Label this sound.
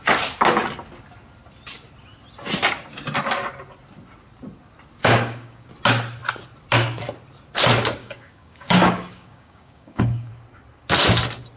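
chopping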